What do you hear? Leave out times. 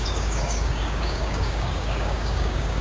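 Tropical forest ambience.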